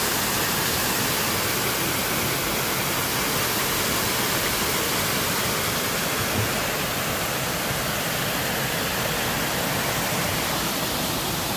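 Waterfall cascading over rocks: a steady rush of water that eases a little near the end.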